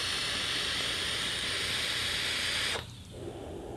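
Long draw on a freshly squonked Wotofo Profile RDA on a squonk mod: a steady hiss of air pulled through the atomizer while the coil fires, cutting off about three seconds in. The wick is heavily saturated, which makes the draw spitty.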